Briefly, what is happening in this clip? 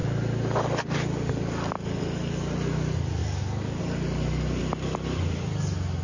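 A motorbike engine runs steadily at a low pitch while riding, with a few knocks and rattles over the road noise.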